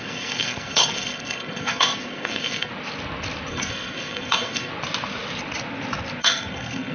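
Hand kneading minced chicken in a stainless steel bowl: a soft, steady mixing noise broken by four sharp clinks against the bowl, about one, two, four and a half and six and a half seconds in.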